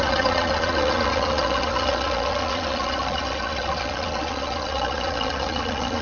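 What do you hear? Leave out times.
1941 McCormick-Deering Farmall H tractor's four-cylinder engine running steadily at low speed while pulling a towed hay baler.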